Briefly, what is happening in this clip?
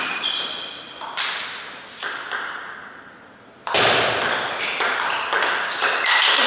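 Table tennis ball clicking off rubber paddles and bouncing on the table in quick rallies.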